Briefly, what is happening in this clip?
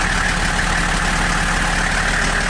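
Toyota Coaster's 1HZ 4.2-litre straight-six diesel idling steadily, heard from inside the cabin with the engine hatch open.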